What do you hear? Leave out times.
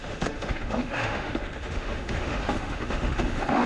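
Mountain bike riding fast over rocks: tyres crunching on rock and dirt while the bike clatters in quick irregular knocks.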